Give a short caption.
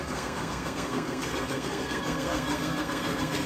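A motor or engine running steadily, giving an even hum.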